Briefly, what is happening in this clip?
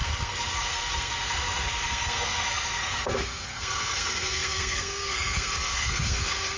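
Power drill running with a long bit boring through a wooden fence post.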